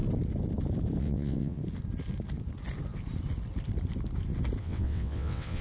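Wind buffeting a clip-on lapel microphone, a steady low rumble, with a few light crinkles and clicks of a plastic utensil wrapper being opened.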